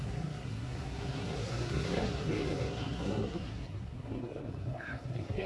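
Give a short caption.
Steady low engine rumble of buses and street traffic, with people's voices in the background.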